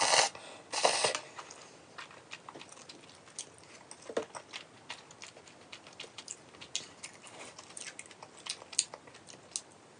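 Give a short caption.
A person chewing and biting food, with short crunchy bites and scattered small mouth clicks.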